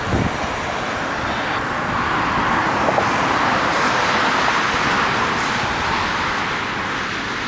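Steady hiss of road traffic, swelling a little in the middle, with a couple of faint clicks.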